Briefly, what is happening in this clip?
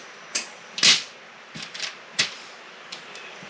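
Kitchen tongs clicking and tapping against a bowl as egg-coated zucchini strips are picked out: a handful of light, scattered clicks.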